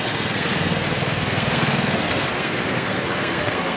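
Steady rush of wind over the microphone of a camera on a moving road bicycle, mixed with road noise.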